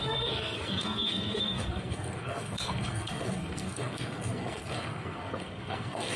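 Wet squishing and squelching of rice and curry gravy being mixed and squeezed by hand on a plate, with small clicks throughout and a sharp click about two and a half seconds in. A short, louder wet burst comes near the end.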